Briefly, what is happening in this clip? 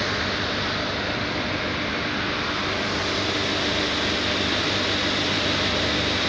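Industrial boiler plant machinery running.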